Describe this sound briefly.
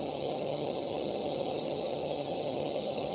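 Steady hiss-like test noise played through a loudspeaker with a JBL ring-radiator tweeter.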